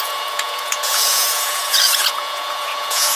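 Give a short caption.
Plastic release film crinkling as it is peeled off a waterproofing membrane sheet, and the sheet rubbed and pressed down by gloved hands, in irregular short scraping and rustling bursts over a faint steady hum.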